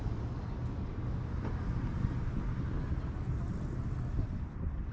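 Steady low rumble of wind on the microphone, with a faint distant motor hum underneath that fades out about four seconds in.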